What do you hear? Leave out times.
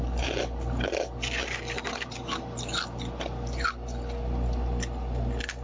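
Freezer frost chunks being bitten and chewed close to the microphone: quick, irregular crunches and scrapes of packed ice crystals, over a steady low hum.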